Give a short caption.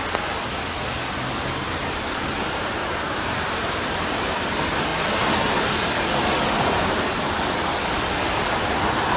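Steady hiss of light rain.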